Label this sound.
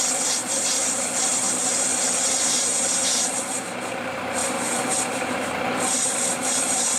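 lathe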